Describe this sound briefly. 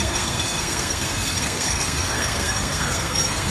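Steady rush of water from the spray jets and fountains of a water-park play structure, with distant voices calling out now and then.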